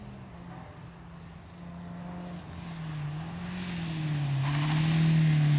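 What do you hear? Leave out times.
Rally car engine coming closer and slowing.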